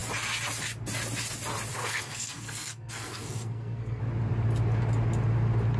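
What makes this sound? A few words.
compressed air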